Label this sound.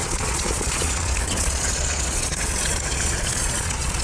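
water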